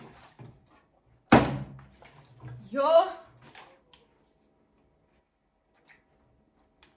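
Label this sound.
knock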